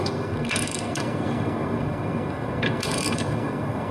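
Steel hand tools clinking: a socket wrench and extension being handled and fitted, with a few sharp clinks and two short rattling runs of clicks, about a second in and about three seconds in.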